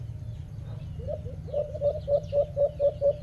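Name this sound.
dove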